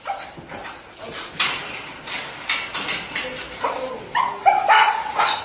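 Dogs whining, yipping and barking, with the loudest barks about three and a half to four and a half seconds in, over a scatter of short knocks and rattles.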